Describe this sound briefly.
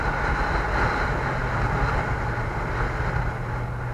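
A vehicle on the move.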